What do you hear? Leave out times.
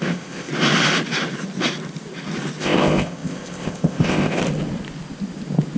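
Wind buffeting the microphone in irregular gusts.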